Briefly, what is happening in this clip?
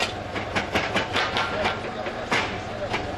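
Komatsu backhoe loader's diesel engine running steadily.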